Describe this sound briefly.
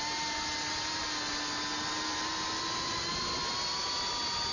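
FPV racing drone's electric motors and propellers whining in flight, with a hiss of rushing air. The pitch shifts with the throttle.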